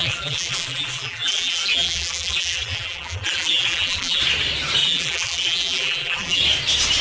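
Budgerigars chirping: a series of short, high chirps at irregular intervals.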